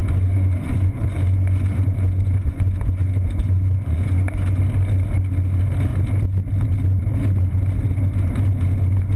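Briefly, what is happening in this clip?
Loud, steady low rumble of a moving bicycle picked up by a GoPro Hero 2 clamped to the seat post: wind and road vibration on the camera as it rolls along a concrete sidewalk, with no breaks or separate events.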